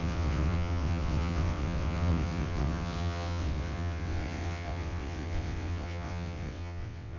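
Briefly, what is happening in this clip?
Ryko SoftGloss MAXX soft-touch automatic car wash spraying and scrubbing a car, heard from inside the cabin as a steady, rumbling wash of water and cloth brushes on the body.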